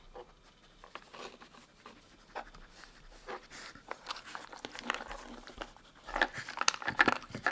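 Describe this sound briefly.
Samoyed panting as it noses a plastic dog puzzle toy.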